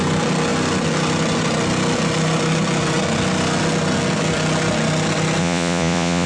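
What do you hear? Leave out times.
Engine of an off-road mud vehicle running steadily at a fairly constant speed, loud and close.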